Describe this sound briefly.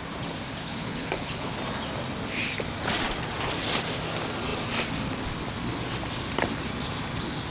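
Insects trilling steadily at a high, even pitch, faint. Scattered soft clicks and rustles from the cord and tarp being handled sound over it.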